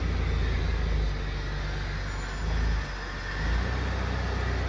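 Jeep Wrangler TJ engine running as the Jeep drives slowly across the driveway, with a deep, steady exhaust note. It eases off briefly a little past halfway through, then picks up again.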